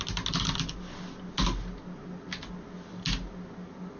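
Typing on a computer keyboard: a quick run of keystrokes in the first second, then three single key presses spaced about a second apart.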